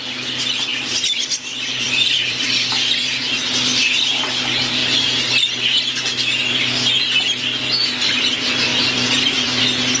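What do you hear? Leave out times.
Many budgerigars chattering and chirping continuously, with a steady low hum underneath.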